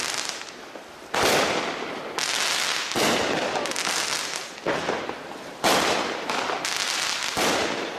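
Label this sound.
fireworks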